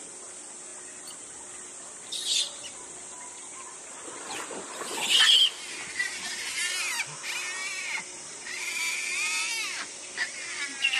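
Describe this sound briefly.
Japanese macaques calling.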